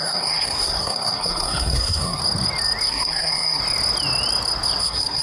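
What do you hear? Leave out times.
Cricket stridulating in a steady, continuous high-pitched trill, with short sliding bird chirps now and then.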